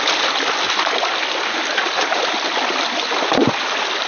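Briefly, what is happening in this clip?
Shallow rocky stream running steadily over stones, with several sharp knocks and splashes from rocks being handled and moved in the water.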